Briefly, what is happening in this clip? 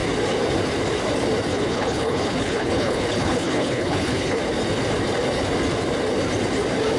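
Diesel locomotives of a freight train pass close by.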